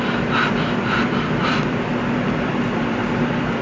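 Four quick puffs of breath about half a second apart, over the steady hum of an electric fan.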